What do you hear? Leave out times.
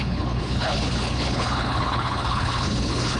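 Excavators working on a building site.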